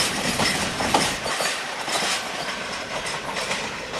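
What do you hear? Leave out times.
BNSF double-stack container freight cars rolling past: a steady rumble with a rapid clickety-clack of wheels on the rails.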